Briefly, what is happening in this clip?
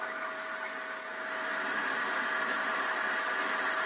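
DataVac electric computer-keyboard duster running: a steady motor whine over a rush of blown air.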